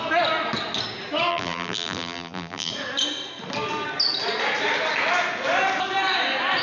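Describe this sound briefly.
Live game sound of basketball on a hardwood gym floor: the ball bouncing again and again as it is dribbled and passed, under players' and spectators' shouts.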